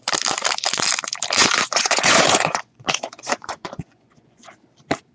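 Foil wrapper of a Donruss Optic baseball card pack being torn open and crinkled: a dense run of crackling for about three seconds. After that come a few scattered light clicks as the cards are handled.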